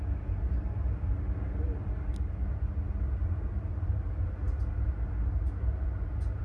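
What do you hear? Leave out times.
Distant search-and-rescue helicopter hovering: a steady low rumble with a faint hum above it.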